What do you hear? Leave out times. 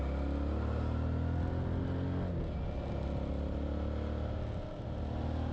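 Suzuki V-Strom 650's V-twin engine running under way.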